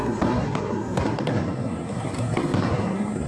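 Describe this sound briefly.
Aerial firework shells bursting in quick succession.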